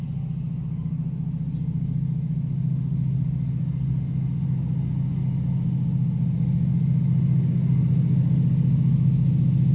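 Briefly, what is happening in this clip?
Class 68 diesel-electric locomotive's V16 engine working hard as the train pulls out, a deep steady drone that grows louder as the locomotive draws near.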